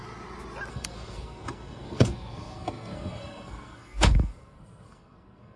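A few light clicks and knocks of handling in a car cabin, then a loud low thump about four and a half seconds in as the driver's door of a 2023 Suzuki Vitara shuts, after which the outside noise drops away.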